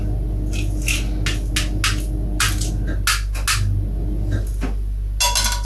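Small clicks and clinks of a glass spice jar and its metal lid being handled and prised open, with a louder ringing clink about five seconds in.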